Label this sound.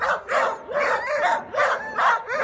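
dog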